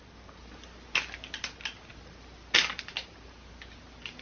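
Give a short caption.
Groceries being handled and set down on a table: a few sharp clicks and taps of plastic packaging.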